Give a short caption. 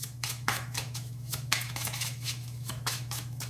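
A deck of oracle cards being shuffled by hand.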